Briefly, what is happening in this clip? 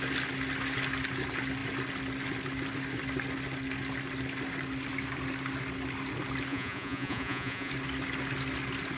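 2012 LG top-load washer spinning its basket of wet clothes, with water pouring and splashing in the tub over a steady motor hum.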